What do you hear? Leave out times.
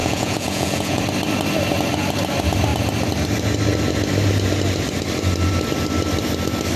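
Fire engine's motor running steadily to drive its pump, mixed with the rush of hose water spraying onto a burning car's engine bay.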